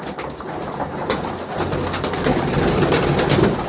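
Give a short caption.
Domestic pigeons cooing in a loft, with wings flapping and clattering as the flock moves about.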